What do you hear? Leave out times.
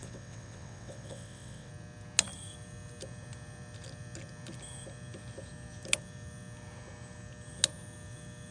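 Condenser fan motor of an older ICP outdoor unit running with a steady hum while its compressor stays silent and won't start. A tool at the service-valve port gives a few sharp metallic clicks, and refrigerant lets out brief faint hisses from the port.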